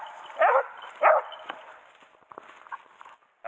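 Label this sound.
dog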